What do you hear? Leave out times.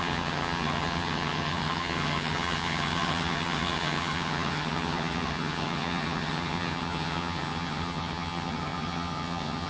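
Nuremberg U-Bahn DT1 subway car running, heard from inside the car: a steady rumble of wheels on the track and the train's running noise.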